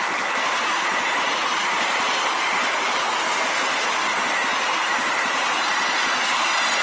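Passenger train coaches running past at speed close by: a steady, loud rush of steel wheels on the rails.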